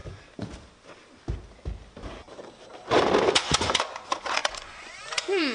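Knocks and thuds of a large cardboard box being handled on carpeted stairs, with a louder scraping rush about three seconds in and a few sharp clicks near the end.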